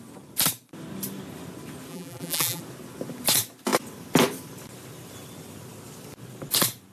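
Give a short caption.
About ten sharp wooden clacks and knocks at irregular intervals.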